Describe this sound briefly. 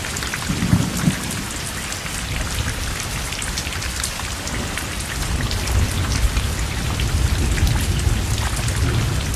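Heavy rain falling steadily, with thunder.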